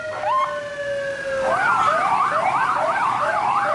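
Police car siren: a long wail slowly falling in pitch, broken by short upward chirps, then a fast yelp sweeping up and down about three times a second from nearly two seconds in.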